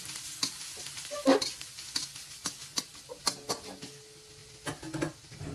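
Julienned ginger sizzling in hot oil in a wok, with metal tongs clicking and scraping against the wok as it is stirred.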